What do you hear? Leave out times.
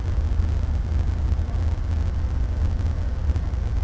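Steady low rumble of a coach travelling at motorway speed, as heard inside the passenger cabin: engine and road noise with no breaks or changes.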